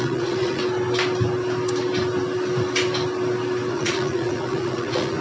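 Moong dal and spinach vadas sizzling as they deep-fry in hot oil in a kadhai, over a steady hum, with a few sharp clicks as a slotted spoon turns them.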